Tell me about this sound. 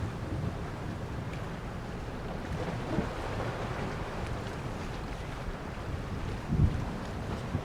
Soundscapes > Nature
Soundscape recorded at the village of Santa Maria Salina on the island of Salina. Ominous clouds loom above and cover the island's volcanoes. The sounds of waves crashing on the marina breakwater can be heard. The blowing of the wind and several thunderclaps in the distance. Recorded date: 18/06/2025 at 15:47 with: Zoom H1n with windscreen. Processing: no processing